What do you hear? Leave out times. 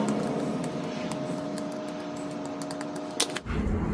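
Spice shaker of dried Italian seasoning being shaken over a plate.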